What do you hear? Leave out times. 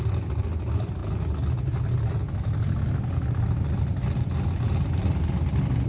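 Drag-race car engine running loudly and roughly at the starting line, a dense steady rumble with no marked rise or fall in pitch.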